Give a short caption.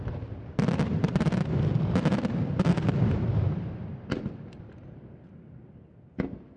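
Aerial firework shells bursting in rapid barrages, a dense run of sharp bangs and booms.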